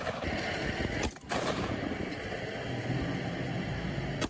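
.223 rifle gunfire, loud, with sharp breaks in the sound about a second in and near the end.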